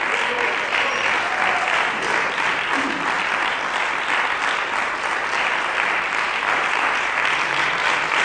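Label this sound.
applause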